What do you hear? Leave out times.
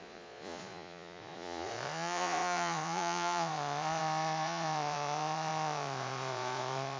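Two-stroke gas chainsaw running at low speed.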